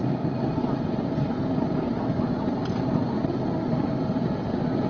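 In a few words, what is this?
torch flame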